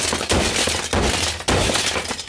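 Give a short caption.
A hammer smashing a cheap plastic knock-off Thomas and Friends racing-track playset.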